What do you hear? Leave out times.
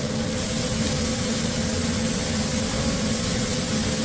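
Steady low rumble and hum of a commercial kitchen's gas range and exhaust hood ventilation running, with a steady hiss over it.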